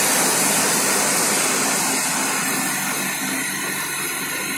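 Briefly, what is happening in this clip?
A tractor running with a SarvaShakthi rotavator (rotary tiller) hitched behind it and coupled to the PTO shaft.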